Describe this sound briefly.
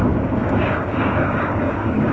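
Jet airliner flying overhead: loud, steady engine noise.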